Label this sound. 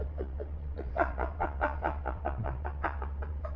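laughter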